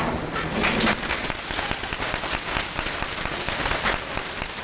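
Audience applauding: a scattered round of hand claps that starts about a second in and thins out near the end.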